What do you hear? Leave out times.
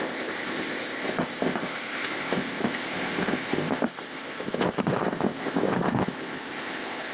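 Storm wind rushing over the microphone with the noise of heavy seas breaking and spraying over a bulk carrier's bow.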